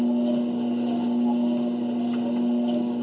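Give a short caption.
Treadmill starting up.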